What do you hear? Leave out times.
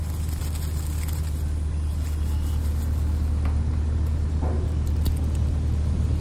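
A steady low engine hum with a noisy hiss over it, slowly getting a little louder.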